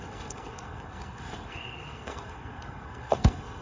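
A thrown rubber ball comes down and hits the lawn with a single sharp thud about three and a half seconds in, over a quiet outdoor background.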